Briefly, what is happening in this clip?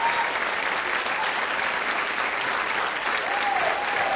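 An audience applauding at length.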